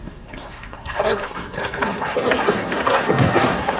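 Water splashing and trickling in a bathtub as a young seal swims in it, starting about a second in.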